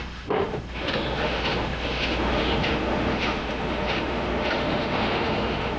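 A single sharp knock about half a second in, then a steady hiss with scattered short bird chirps.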